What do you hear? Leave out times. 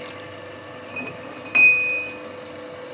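Metal clinks and taps as a cast-iron part is loosened from a lathe's three-jaw chuck with a chuck key.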